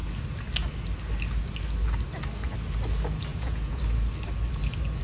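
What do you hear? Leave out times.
Mother dog licking a newborn puppy: wet tongue clicks and smacks coming irregularly, over a steady low rumble.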